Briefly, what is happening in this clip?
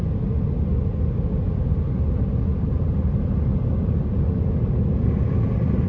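Mark VII car wash dryer blowers running over the car, heard from inside the cabin.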